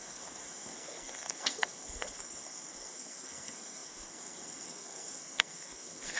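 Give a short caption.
Steady, high-pitched chorus of forest insects.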